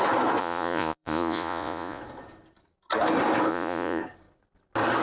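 Metal lathe running while a single-point tool bit cuts a 4 mm pitch metric thread into a turned metal shaft. The sound is a steady machine noise that starts abruptly, fades off and drops out several times.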